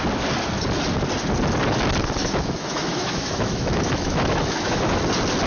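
Storm-force wind blowing hard across the microphone: a loud, steady rush of noise with no let-up.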